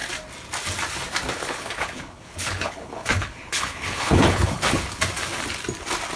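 Balls of yarn being handled and set down on glass shelves: scattered soft knocks and rustles, with a louder thump about four seconds in.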